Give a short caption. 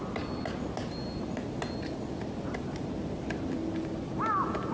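Black woodpecker chiselling into a tree trunk with its bill.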